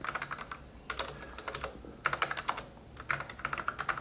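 Typing on a computer keyboard: soft key clicks in several quick bursts with short pauses between, as a word is typed out.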